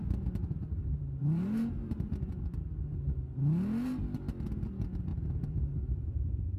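Engine running rough and loud, revved up sharply about three times roughly two seconds apart, then dropping to a lower, steadier note near the end.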